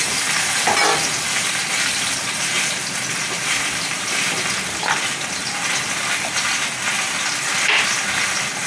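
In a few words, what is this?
frying food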